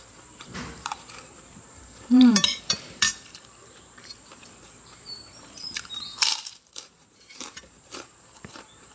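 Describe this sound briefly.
Metal spoon and fork clinking and scraping against a ceramic plate while someone eats, in scattered sharp clicks.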